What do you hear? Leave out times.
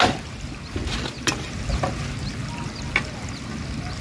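Dry firewood being broken up for kindling.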